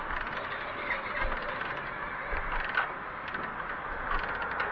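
Motorcycle kick-starter being kicked over, the lever and ratchet clicking and clunking with a few dull thumps, and the engine not catching. The rider suspects a carburettor flooded with petrol.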